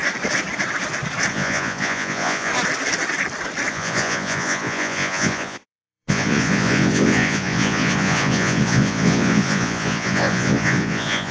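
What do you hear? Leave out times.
A large crowded flock of mallards quacking all at once, a dense, unbroken chorus of overlapping calls.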